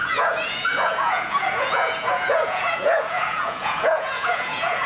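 Several flyball dogs barking and yipping at once in a dense, overlapping din of short high-pitched yips.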